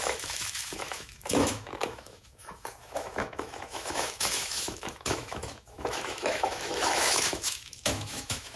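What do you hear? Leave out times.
Tissue paper and paper wrapping crinkling and rustling as they are handled, pulled out of a handbag and unwound from its strap. A few sharp clicks cut through.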